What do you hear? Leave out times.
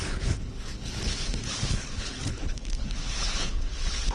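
Rustling and scraping of caving clothing and gear against rock in a narrow shaft.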